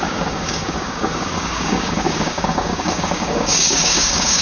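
Gas grill burners running with a low, steady rush; nearly four seconds in, a ribeye steak laid onto the preheated salt plank starts sizzling with a sudden loud hiss that keeps going.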